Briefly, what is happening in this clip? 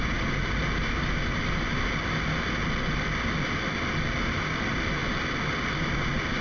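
Steady in-flight drone of a light propeller plane's engine mixed with wind rushing over a wing-mounted camera, unchanging throughout.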